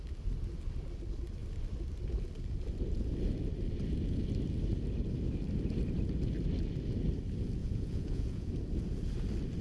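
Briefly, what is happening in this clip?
Wind buffeting an action camera's microphone while skiing downhill, a steady low rumble, with skis sliding over the snow.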